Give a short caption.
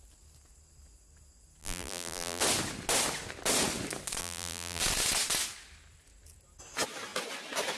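A sky-shot firework combo with small firecrackers attached, going off.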